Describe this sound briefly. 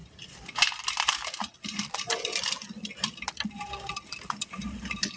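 Dry sand-cement blocks crunching and crumbling in the hands, with gritty sand pouring and pattering into a clay pot in uneven, crackly bursts, heaviest in two spells.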